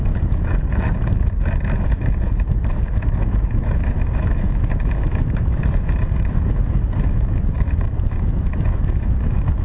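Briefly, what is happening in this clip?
Steady rush of wind over the microphone of a camera mounted on a hang glider in flight, a deep, even rumble from the airflow.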